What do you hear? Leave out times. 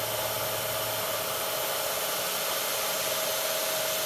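Mist coolant hissing steadily while a Bridgeport milling machine takes a heavy cut with a half-inch three-flute carbide end mill, with a steady whine held throughout.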